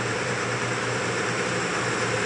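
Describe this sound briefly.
Farm tractor engine running hard under load as it drags a weight-transfer pulling sled, growing steadily louder as it comes closer.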